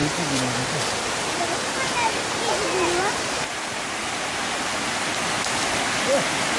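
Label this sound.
stream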